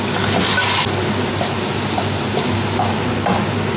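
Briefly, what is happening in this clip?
Curd-marinated chicken pieces sizzling as they go into a pan of butter-fried onions, stirred with a wooden spatula.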